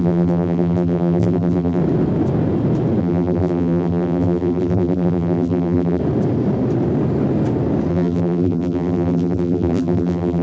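Steady cabin roar inside a Boeing 787-8 next to the wing during descent: its GE GEnx engines and the rushing airflow make a loud, even, deep noise.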